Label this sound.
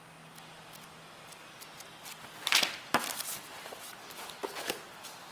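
plastic packaging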